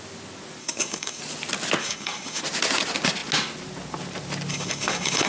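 Handling noise from a phone being held and adjusted by hand: fingers rubbing and tapping on it in a run of small clicks and rustles. They start about half a second in, and the sharpest click comes a little past halfway.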